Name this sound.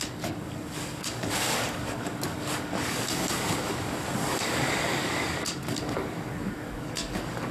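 typewriter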